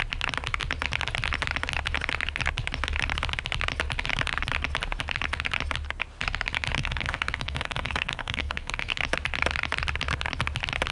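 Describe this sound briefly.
Typing on a refurbished GMMK Pro aluminium-case mechanical keyboard: rapid keystroke clacks.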